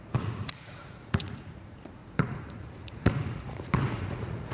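Basketball dribbled on a wooden gym floor: about six single bounces at an uneven pace, each a sharp knock with a short echo in the hall.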